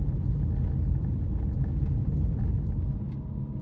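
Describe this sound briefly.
Car interior road noise: tyres drumming over cobblestones with a low rumble.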